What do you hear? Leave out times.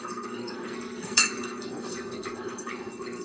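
Hand mixing flour and water into dough in a steel bowl.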